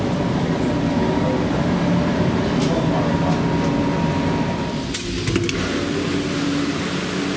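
Steady machinery hum with several held tones, with a few sharp clicks about four and a half seconds in, after which the tones fade into an even rushing noise.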